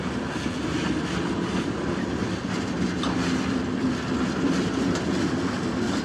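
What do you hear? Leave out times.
A string of railroad tank cars rolling past, steel wheels clicking over rail joints.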